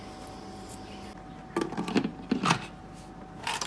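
A few sharp clunks and scrapes of a Shop Japan Cooking Pro electric pressure cooker's pot and lid being handled, in three short bursts, the last near the end as the lid is set in place.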